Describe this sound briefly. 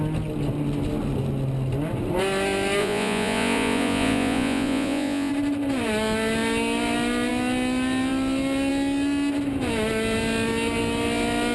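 Honda K20Z1 2.0-litre four-cylinder engine in a 1999 Civic race car, heard from inside the cabin under hard acceleration on track.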